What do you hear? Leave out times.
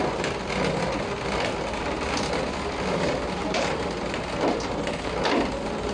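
Mini hand bicycle pump being handled: small clicks and scrapes as its flexible hose is screwed onto the pump head.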